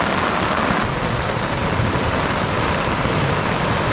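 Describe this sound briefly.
Rain squall falling steadily, a dense even hiss.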